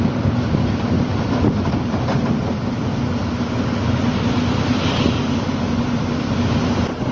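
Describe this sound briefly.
Truck engine droning steadily at road speed, heard from inside the cab.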